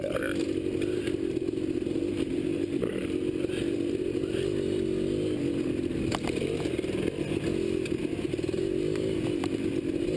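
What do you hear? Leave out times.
Dirt bike engine running on an off-road trail, its revs rising and falling over the ground, with occasional clatter from the bike.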